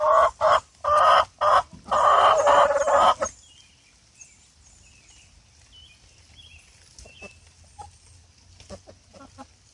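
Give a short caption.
Domestic hens clucking.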